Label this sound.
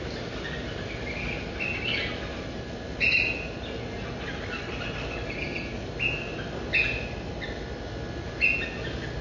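bulbul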